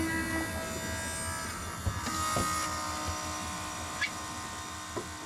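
A steady motor hum with several high, steady tones that starts abruptly and gradually fades away.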